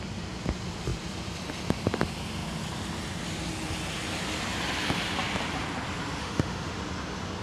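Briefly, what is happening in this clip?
Car tyres on wet pavement over a steady background of rain and traffic hiss.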